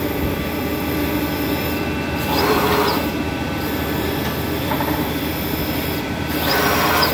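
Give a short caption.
Solar cell printer running: a steady low hum.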